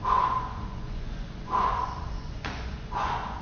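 A man's sharp, forceful breaths out, three of them about one and a half seconds apart, one with each knuckle press-up.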